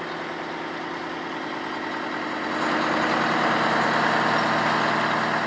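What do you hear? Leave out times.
The Oshkosh M1070 HET's Detroit Diesel 8V92 turbocharged two-stroke V8 diesel idling steadily.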